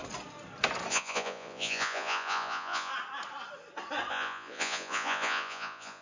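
Foosball being played: a run of sharp, irregular knocks and clacks as the rod figures strike the ball, with people laughing.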